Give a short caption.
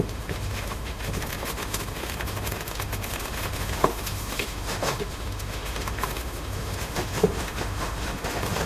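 Wooden spoon stirring a thick onion and paprika paste in a stainless steel pot, with a low sizzle and crackle from the paste frying on low heat and now and then a sharp knock of the spoon against the pot.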